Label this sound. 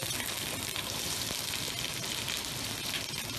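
frying onions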